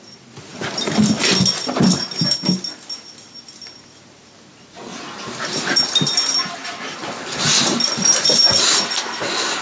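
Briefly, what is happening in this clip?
Border collie and boxer playing on carpeted stairs.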